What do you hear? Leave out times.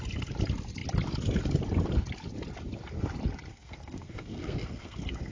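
River water splashing and trickling as a man climbs into a wooden boat and hauls a bamboo shrimp trap out of the water, with water draining through the trap's slats.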